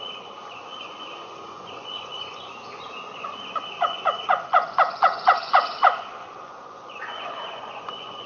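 Wild turkey gobbler gobbling once about three and a half seconds in: a fast rattling run of about ten notes lasting some two and a half seconds.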